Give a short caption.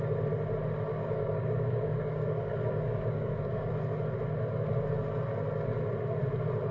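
Seven Marine 557 supercharged V8 outboard idling steadily.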